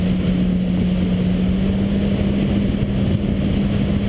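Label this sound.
personal watercraft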